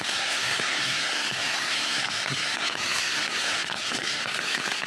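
Steady rain falling: an even hiss with many separate drops ticking sharply on nearby surfaces.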